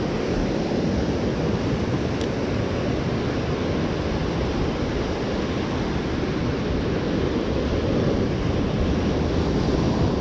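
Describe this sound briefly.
Ocean surf washing and breaking over a lava-rock shoreline, a steady rush that swells louder now and then as waves break, with wind buffeting the microphone.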